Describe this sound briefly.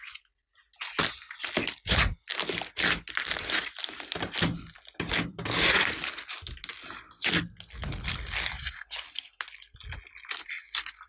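Thick clay-mixed slime being kneaded and pressed by hand against a tabletop.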